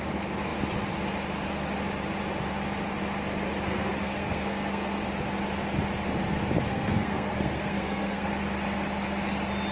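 Forklift engine idling steadily: a constant low drone that holds one pitch, with no revving.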